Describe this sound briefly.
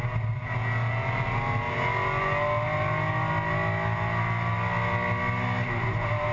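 Alfa Romeo 156 GTA race car's V6 heard from inside the cockpit, driven hard: the engine note climbs steadily through each gear and drops back at every upshift. A few times it falls away in quick steps as the driver brakes and shifts down.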